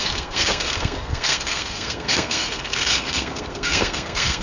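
Trampoline mat and springs creaking and swishing under bouncing, a short burst about once a second.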